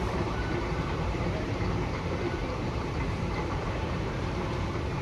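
Airport moving walkway running with a steady low rumble.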